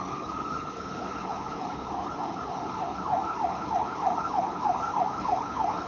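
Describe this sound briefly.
Fire engine siren, first wailing in slow rising and falling sweeps.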